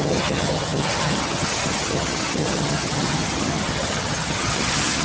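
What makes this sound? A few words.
pressure washer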